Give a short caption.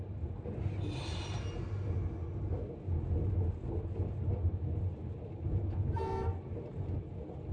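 Cab of a ZCU-30 diesel-electric locomotive under way: steady engine rumble and wheel-on-rail noise.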